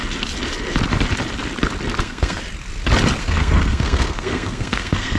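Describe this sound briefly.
Mountain bike riding over rough rock: a steady clatter of knocks from the tyres, chain and frame, over a low rumble.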